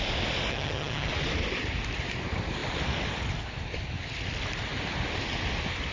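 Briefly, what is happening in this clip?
Small waves breaking and washing up onto a sandy shore, a steady rushing wash, with wind buffeting the phone's microphone.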